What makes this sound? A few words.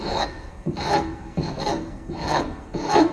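file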